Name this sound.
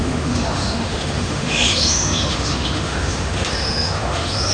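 animal call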